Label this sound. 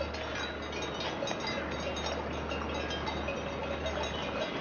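cowbell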